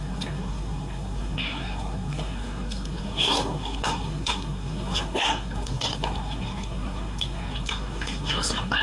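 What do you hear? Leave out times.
Close-up mouth sounds of eating fufu, okra soup and chicken by hand.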